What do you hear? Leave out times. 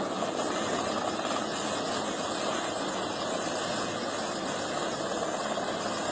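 An engine running steadily.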